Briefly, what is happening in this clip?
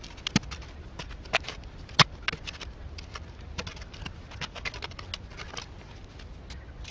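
Spade digging in soil: the steel blade cutting and scraping into the earth of the hole, with clods of soil dropping onto a spoil heap, heard as a run of irregular sharp scrapes and knocks.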